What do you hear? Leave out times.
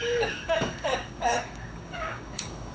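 High-pitched giggling and short voiced squeals from a person.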